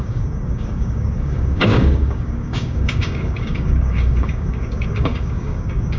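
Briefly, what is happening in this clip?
Scattered metallic clicks and clinks of hand tools and suspension hardware being worked on.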